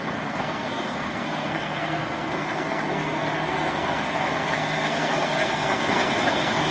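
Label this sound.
locomotive horn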